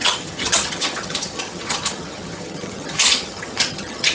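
Sharp plastic crinkles and clicks as an orange powdered drink mix is tapped and poured from its packet into a plastic water bottle, several a second, the loudest about three seconds in.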